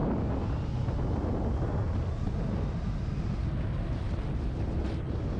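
Loud, steady wind noise buffeting a GoPro's microphone during a fast ski descent, mixed with the rush of skis running over snow; it starts suddenly at the cut.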